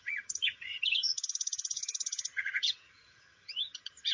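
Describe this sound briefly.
Songbirds singing.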